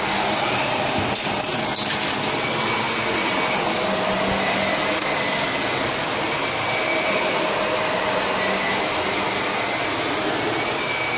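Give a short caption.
Shark upright vacuum cleaner running on carpet, pushed back and forth, its motor pitch shifting slightly with each stroke.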